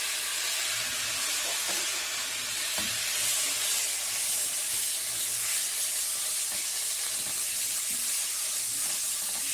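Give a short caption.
Soy mixture sizzling as it fries in butter in a pot over high heat, stirred and scraped steadily with a silicone spatula.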